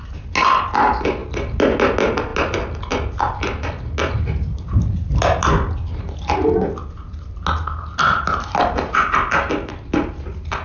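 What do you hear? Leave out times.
Bites and chewing of dry, crumbly chalk clay chunks spread with cream.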